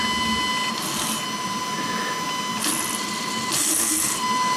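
Small fischertechnik DC motor whining with a steady high tone while driven at low power, too little for it to work; it only runs at full power. The tone fades briefly about four seconds in, and a few short soft hissy rustles come and go.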